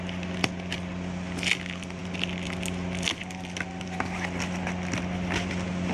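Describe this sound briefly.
Plastic shrink wrap and cardboard flaps of a rice cooker's box being handled and opened: short scattered crinkles, rustles and clicks over a steady low background hum.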